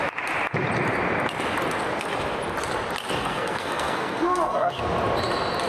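Steady crowd noise and voices in a large sports hall, with a few sharp single clicks of a table tennis ball between points and a short call from a voice near the end.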